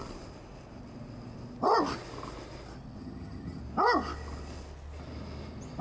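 A loose dog barking: three single barks about two seconds apart, each one rising and falling in pitch. The rider took the dog for a little aggressive.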